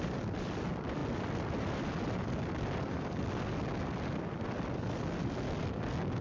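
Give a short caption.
Wind buffeting a phone microphone held out of a moving car's window: a steady rushing noise.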